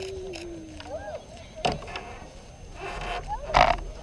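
Distant spectators' voices and calls, one long drawn-out call falling in pitch in the first second. There is low wind rumble on the microphone late on, a few sharp knocks, and the loudest, just before the end, is a bump.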